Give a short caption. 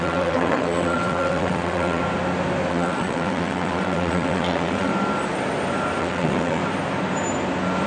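Heavy diesel engines of a Caterpillar 345C hydraulic excavator and a waiting transfer dump truck running steadily as the excavator digs and loads dirt.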